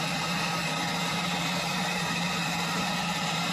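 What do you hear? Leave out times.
Small propane burner screwed onto a green 1 lb propane cylinder, running steadily under an aluminium pot of water that is heating toward a boil: a steady rushing hiss with a low hum.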